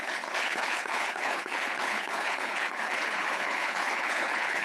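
Audience applauding, with single sharp claps standing out at about three a second during the first three seconds.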